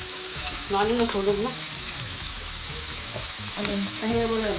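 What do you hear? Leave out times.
Shrimp and vegetables sizzling steadily on the hot plate of an electric tabletop grill while they are turned with tongs. Voices talk softly in the background.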